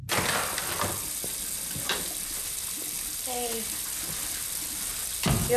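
Restroom room tone whose steady hiss cuts in suddenly just after the start, with the soft rustle of a paper towel pressed against a face. Near the end comes a low thump, then a woman's voice.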